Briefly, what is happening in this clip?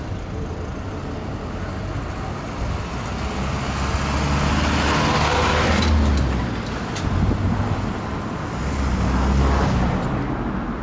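Keikyu 2100-series electric train passing at speed, with low rumble and wheel-on-rail noise.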